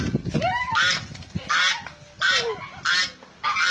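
Domestic geese honking: a run of about six harsh, rasping honks, one every two-thirds of a second or so.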